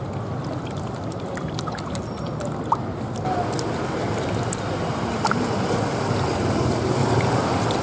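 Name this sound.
water sloshing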